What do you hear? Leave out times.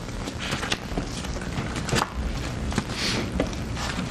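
Paper notes rustling and shuffling at the witness stand: soft, scattered rustles and a few small clicks over a steady low hum.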